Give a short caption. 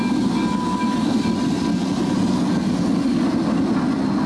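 Double-headed Lima-built Berkshire steam locomotives on the curved balloon track.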